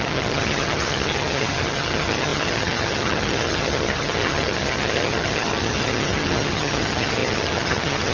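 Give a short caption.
Heavy rain falling steadily on leaves and wet surfaces, with water pouring off a roof edge.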